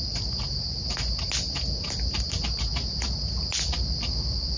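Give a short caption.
Steady high-pitched chorus of night insects, with scattered sharp ticks, a few of them louder.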